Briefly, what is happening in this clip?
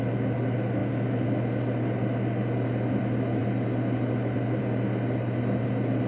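Steady low hum with a faint even hiss, unchanging throughout.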